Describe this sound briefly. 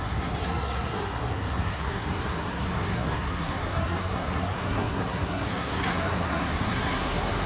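Street traffic at a busy intersection: a steady rumble of scooter and car engines and tyres passing through.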